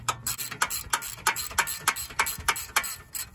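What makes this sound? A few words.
ratchet wrench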